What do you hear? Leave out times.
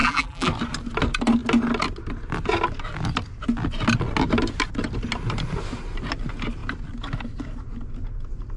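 Irregular light clicks, taps and scraping from a screwdriver working against the plastic fitting of a seat-bolster air pump, prying the air line up from the bottom to pop it off. A steady low hum runs underneath.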